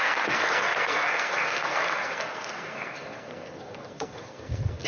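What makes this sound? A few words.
applause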